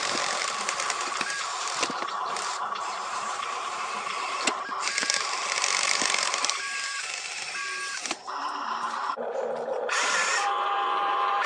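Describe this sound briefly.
Small electric motors and gearboxes of RC construction models whining on and off: a Huina RC dump truck driving over dirt and an RC excavator digging, with a few sharp clicks.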